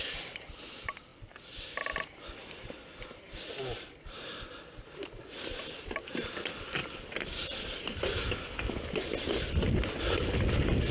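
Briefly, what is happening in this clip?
Mountain bike riding down a dirt forest trail.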